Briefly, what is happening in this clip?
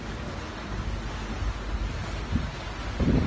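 Wind buffeting the microphone outdoors.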